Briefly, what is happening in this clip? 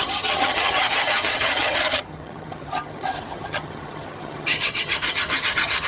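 Hand sanding rusty pressed steel from a 1970s Tonka toy forklift: fast, even back-and-forth scraping strokes of abrasive on metal, in three spells with short pauses between them.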